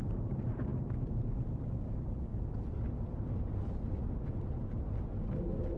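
Steady road and engine rumble inside a Chevrolet Suburban cruising on the highway. Near the end a humming drone with several steady tones joins in as the tyres roll onto a steel truss bridge deck.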